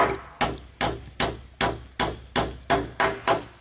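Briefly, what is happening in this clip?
A hammer driving nails through a wooden plank into a wooden post.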